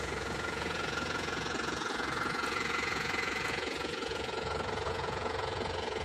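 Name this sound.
diesel engine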